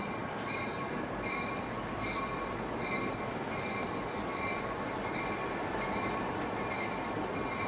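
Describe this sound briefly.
Approaching CSX diesel freight locomotives running steadily.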